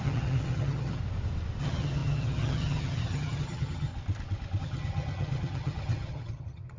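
Cruiser motorcycle engine running with a low, uneven pulse, dying away near the end.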